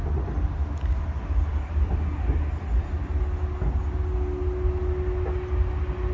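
Steady low rumble of city traffic heard from high above, with a steady humming tone joining a little past halfway.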